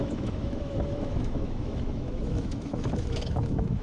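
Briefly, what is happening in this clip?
Golf cart driving over grass.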